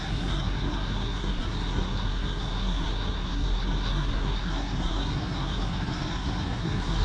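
Old Mack truck's diesel engine running steadily as it pulls in slowly, hauling a loaded lowboy trailer.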